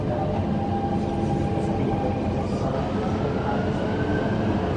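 Dubai Metro train running through an underground tunnel, heard from inside the car: a steady heavy rumble of wheels on rail, with a thin whine that rises in pitch from about three seconds in.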